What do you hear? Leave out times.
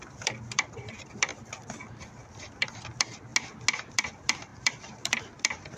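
Irregular light clicks and rattles of the moped's speedometer cable nut being unscrewed by hand from the speedometer, with fingers and cable rubbing against the surrounding wiring.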